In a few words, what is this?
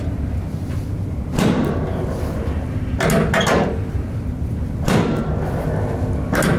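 spinal adjustment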